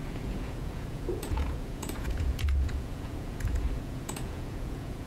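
Several scattered clicks of a computer keyboard and mouse during desktop work, with one soft low thump near the middle.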